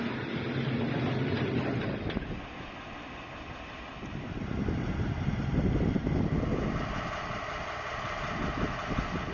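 SM42 diesel shunting locomotive running as it hauls an unpowered steam locomotive, with wheels on the rails. The sound changes abruptly about two seconds in, then swells and fades in slow waves.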